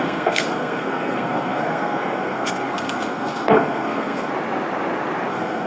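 Single sharp bang of a distant aerial firework shell about three and a half seconds in, over a steady background hiss.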